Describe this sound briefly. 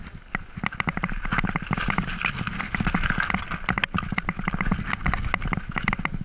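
Mountain bike rolling fast down a rocky gravel trail, heard close up: tyres crunching over loose stones and the bike rattling over bumps, with a constant run of sharp knocks.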